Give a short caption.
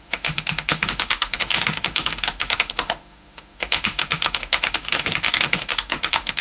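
Typing on a KBDfans Tofu 65% aluminum keyboard with stock NovelKeys x Kailh BOX Heavy Burnt Orange tactile switches (60g/80g), an aluminum plate and GMK keycaps.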